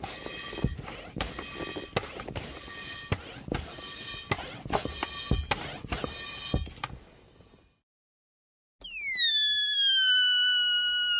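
Rubber balloon sounds: for about eight seconds a rustling, squeaky rubber noise with sharp clicks, then, after a brief pause, a loud high squeal of air escaping through a balloon's stretched neck, gliding steadily down in pitch as it deflates.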